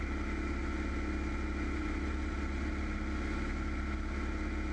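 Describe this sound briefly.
Single-engine Cessna's piston engine and two-bladed propeller running steadily in flight: a constant drone that does not change pitch or loudness.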